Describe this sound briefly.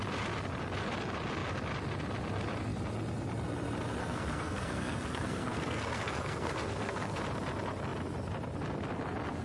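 Wind rushing over the microphone of a moving motorcycle, with the engine running steadily underneath.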